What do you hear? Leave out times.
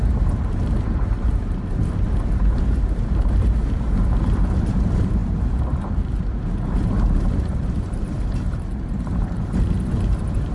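Car driving over a rough dirt track, heard from inside the cabin: a steady low rumble of engine and tyres on gravel, with a few sharp knocks and rattles as it hits bumps.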